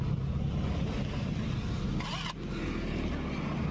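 An engine running steadily in the background, a continuous low rumble.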